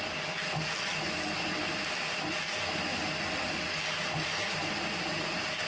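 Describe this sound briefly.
Pellet-extruder 3D printer built on a Prusa MK4 running a print: a steady whir of fans and motors, with brief high-pitched stepper-motor whines coming and going as the print head moves, and light clicks.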